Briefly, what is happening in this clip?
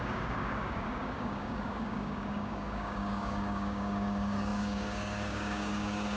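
Road traffic going by: cars passing and swelling and fading.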